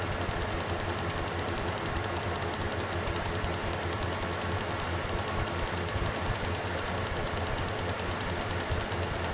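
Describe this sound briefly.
Rapid, evenly spaced clicking on a laptop as the image is nudged step by step, over a steady low hum.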